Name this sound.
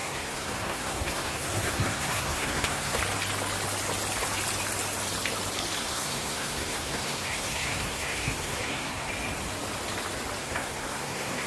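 fountain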